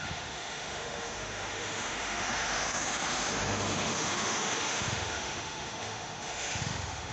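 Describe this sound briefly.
Road traffic.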